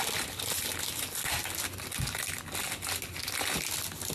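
Foil trading-card pack wrappers crinkling as cards are handled, in a string of short crackles, with a soft knock about two seconds in.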